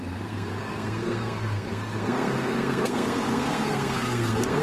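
Car engine running and being revved, its pitch wavering up and down and getting louder about two seconds in.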